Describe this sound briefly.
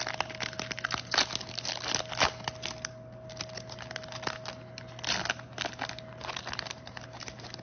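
Foil Pokémon trading-card booster pack wrapper crinkling and tearing as it is pulled open by hand.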